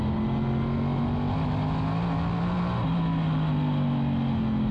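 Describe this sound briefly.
Modified race car's V8 engine running laps on a short oval.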